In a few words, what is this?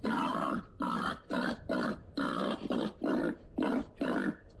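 babirusa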